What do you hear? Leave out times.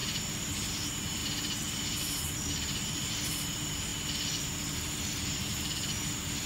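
Night insects chirping, a steady high trill with faster pulsing chirps under it, over a low steady rumble.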